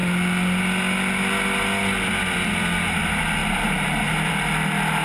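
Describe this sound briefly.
SK Lite modified race car's engine heard from inside the cockpit at racing speed.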